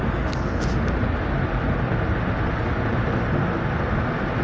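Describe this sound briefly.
Steady road and engine noise inside a moving car's cabin.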